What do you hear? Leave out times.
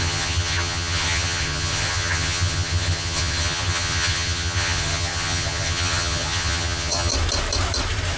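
Chicken feet being stirred in a pot of simmering liquid, over a steady low hum.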